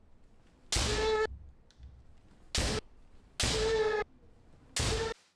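Kendo sparring: four loud bursts, bamboo shinai strikes cracking on armour together with sharp shouted kiai, some held for about half a second. The sound cuts off suddenly a little after five seconds in.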